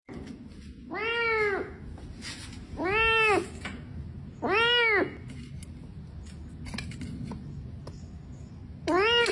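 A kitten trapped inside a floor drain meowing four times, each cry rising then falling in pitch, with pauses between. Light scraping and a sharp click near the end come from a tool working the metal drain cover loose.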